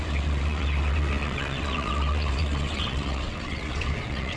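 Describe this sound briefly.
Hens clucking around the nest boxes.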